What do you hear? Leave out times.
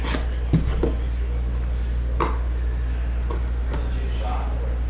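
A few sharp taps and clicks from cardboard trading-card boxes and packs being cut open and handled.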